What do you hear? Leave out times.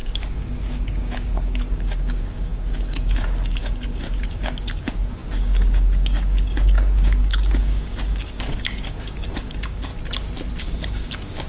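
Metal spoon clinking now and then against a ceramic plate of boiled cucumber slices, with mouth sounds of chewing between the clinks. A steady low rumble runs underneath.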